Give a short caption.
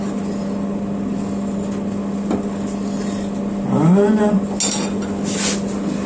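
Knife and metal spoon tapping and scraping on a plastic cutting board while diced mango is cut and gathered up: a handful of separate sharp knocks, over a steady low hum.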